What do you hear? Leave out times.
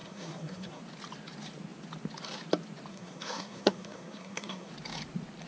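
Siberian Husky puppy biting and chewing watermelon flesh: irregular wet crunching and smacking.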